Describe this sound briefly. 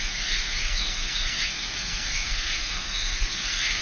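Steady high-pitched hiss of an insect chorus, pulsing quickly, with a few faint short bird notes.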